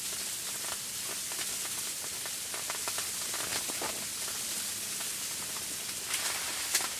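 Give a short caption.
Falling snow pattering in a steady hiss.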